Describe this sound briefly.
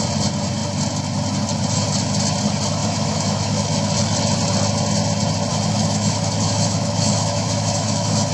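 Wheat thresher running steadily as sheaves are fed in, a continuous engine-and-machine drone.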